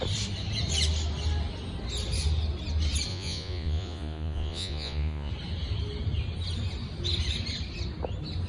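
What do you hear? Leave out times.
Many small birds chirping continuously, with quick overlapping chirps, over a steady low rumble.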